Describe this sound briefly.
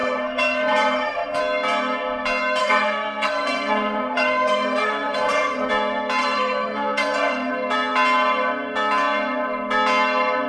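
Several church bells swinging and ringing together, recorded close up inside the bell tower.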